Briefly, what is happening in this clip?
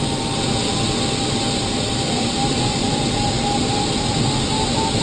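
Glider in flight: steady rush of airflow over the cockpit canopy, with the variometer's audio tone sounding throughout.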